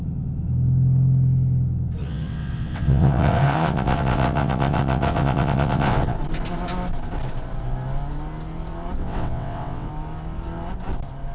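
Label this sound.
rally car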